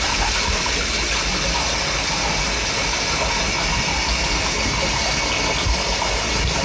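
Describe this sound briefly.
Bathroom sink tap running steadily, water splashing into the basin.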